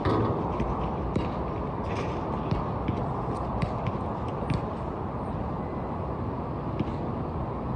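Basketball knocking off the hoop and bouncing on the outdoor court: a few sharp knocks roughly a second apart, the loudest about a second in, over a steady low background noise.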